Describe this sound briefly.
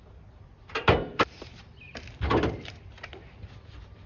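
Clicks and thunks from a 2003 Honda CR-V's door and hood.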